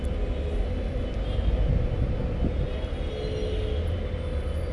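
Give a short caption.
Steady low rumble of distant city traffic, with a faint steady hum over it.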